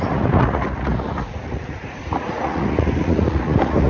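Wind buffeting the microphone over road traffic, with a car driving close past near the end.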